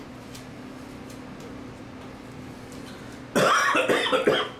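A man coughing: a loud fit of a few coughs lasting about a second, starting about three seconds in.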